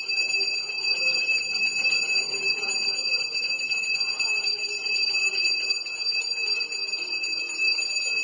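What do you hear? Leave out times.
A bell rung continuously for aarti worship.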